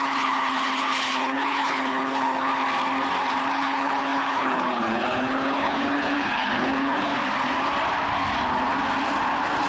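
Cars drifting, with engines held at high revs under wheelspin and tyres squealing and scrubbing across the concrete. The main engine note dips briefly about four and a half seconds in and then climbs back.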